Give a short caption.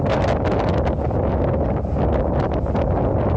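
Wind buffeting the microphone on the open upper deck of a moving bus, over the bus's low road rumble.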